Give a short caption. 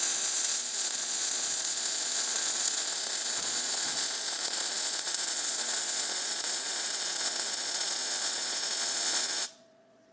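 Electric arc welding a repair bead on the broken steel frame of a 1985 Chevrolet K10 pickup: a steady crackling hiss.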